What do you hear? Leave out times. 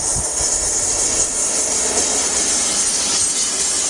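Locomotive-hauled express passenger train passing close by at speed.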